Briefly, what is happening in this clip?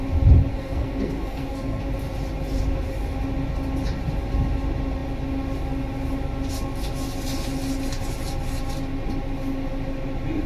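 HF 11 AC tram standing with a steady electrical hum.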